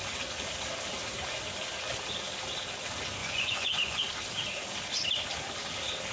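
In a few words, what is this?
rooster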